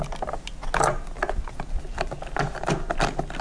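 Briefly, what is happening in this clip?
Irregular clicks, scrapes and small crunches of plastic and metal parts being handled as an air-core gauge motor is seated in a plastic instrument cluster and a screwdriver is set to its screws.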